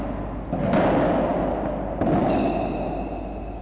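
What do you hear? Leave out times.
Padel rally.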